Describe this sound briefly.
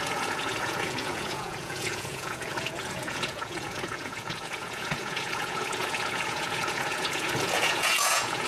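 Curry simmering and bubbling in an aluminium pot over a wood fire.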